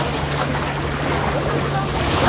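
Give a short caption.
Small waves washing in at the shoreline with wind rushing over the microphone.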